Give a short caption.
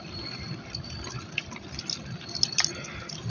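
Small wheels rolling over pavement with a low rumble, with light metallic jingling and scattered clicks throughout.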